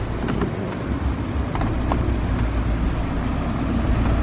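Steady low rumble and hiss of wind on the microphone over river water around a bamboo raft being poled along, with a few faint clicks.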